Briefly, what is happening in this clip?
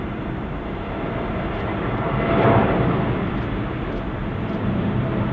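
Jet engines of a Boeing 787 airliner running as it rolls along the runway.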